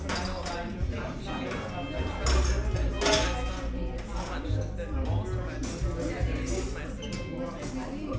friedelstraße: der sturm - cafe ambience, connecting future (attempt)
weincafe, friedelstr., berlin, a cold and gray spring day, early evening, cafe ambience. connecting a moment in time with nother one in the future. for franca.
Berlin, Germany, 29 May 2014, ~20:00